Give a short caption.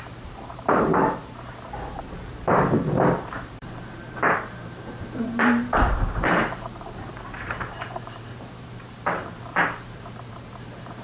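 China plates and metal forks being set down one by one on a plastic-covered table: a series of separate clatters and clinks.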